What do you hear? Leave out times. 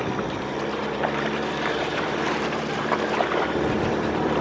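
Farm tractor's engine running as the tractor churns through a flooded, muddy rice field.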